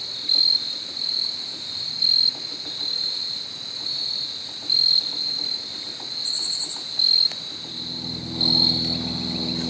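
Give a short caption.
Crickets chirping in a steady high trill.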